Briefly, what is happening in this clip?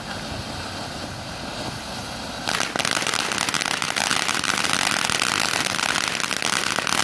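Coastal Sunset and Joyride ground fountain fireworks spraying sparks, starting as a steady hiss.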